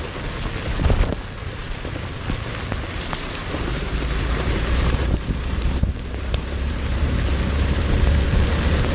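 Motorcycle riding in heavy rain: a dense hiss of rain and tyre spray over the bike's engine, with a low rumble that grows stronger through the second half.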